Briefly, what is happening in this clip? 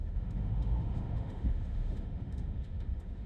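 Car driving, heard from inside the cabin: a steady low rumble of engine and road noise, with a few scattered clicks.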